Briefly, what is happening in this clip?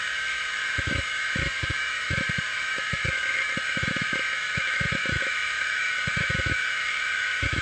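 Maxtor XT-8380S 5.25-inch full-height SCSI hard drive spinning with a steady high whine, its heads seeking in irregular clusters of short low clicks and thuds as it reads data while Windows 95 loads.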